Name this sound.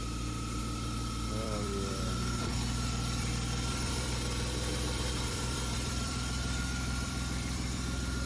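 car engine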